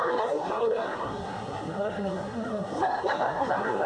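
A few people talking and calling out over one another in Spanish, recorded on a mobile phone, so the sound is muffled and thin.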